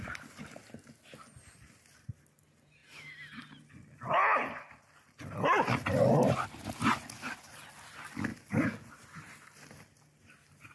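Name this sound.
dog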